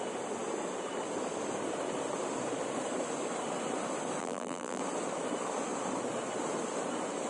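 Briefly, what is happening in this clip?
Water rushing and splashing over rocks in a small stream cascade: a steady rush without pauses.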